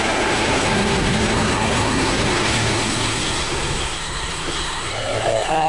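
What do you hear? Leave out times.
Intermodal freight train of pocket wagons carrying truck trailers rolling past at close range: a steady rumble and clatter of wheels on the rails.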